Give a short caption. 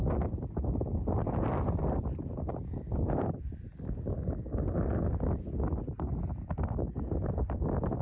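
Wind buffeting the microphone in uneven gusts, loud and rumbling.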